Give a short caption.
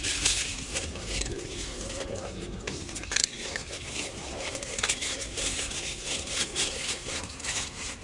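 Background voices and market bustle, with frequent short clicks and rustles of handling.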